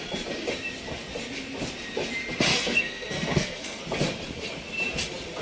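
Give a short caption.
Passenger train's coach wheels clattering over rail joints and points.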